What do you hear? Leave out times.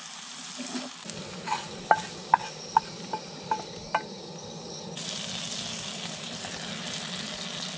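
Butter and eggs sizzling in a nonstick frying pan, with a few sharp taps of a wooden spatula against the pan.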